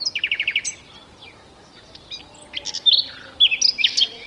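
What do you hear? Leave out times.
Common nightingale singing.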